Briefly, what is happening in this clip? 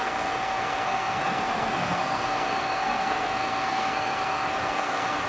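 Omniturn GT-75 CNC turning center running with its control in automatic cycle: a steady whirring hiss with a constant mid-pitched whine.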